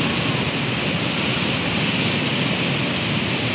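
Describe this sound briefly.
Strong wind blowing through trees, rustling the leaves in a steady rush of noise.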